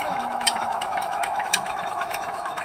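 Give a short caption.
12 hp single-cylinder stationary diesel engine running steadily, belt-driving a borewell water pump, a continuous hum with sharp clicks now and then.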